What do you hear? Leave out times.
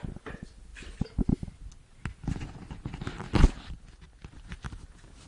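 Kittens scrambling after a ping pong ball in a bathtub: irregular thumps and knocks with the scrabble of paws on the tub.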